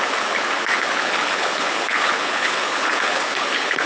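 Light rain: a steady hiss with scattered sharp ticks of drops, the loudest about a second and two seconds in.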